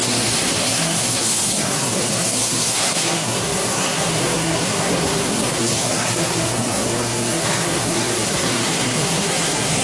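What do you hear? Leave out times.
Amada LASMAC laser cutting machine running as it cuts aluminium sheet: a steady, loud hiss over a constant low machine hum.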